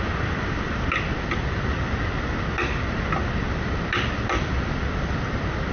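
Split red oak wood knocking as the pieces are handled: four sharp knocks, the last two close together, with two fainter taps between, over a low steady hiss.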